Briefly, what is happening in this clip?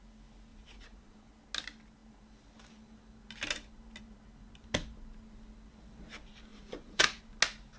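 Plastic clicks and snaps of a CD jewel case being handled: the disc pressed back onto the case's hub and the case shut.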